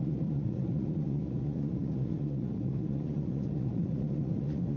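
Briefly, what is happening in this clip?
Steady cabin drone of a Boeing 777-300ER in flight, heard inside the cabin: the GE90-115B jet engines and the rush of air past the fuselage make a loud, even low rumble. A few faint clicks sound here and there.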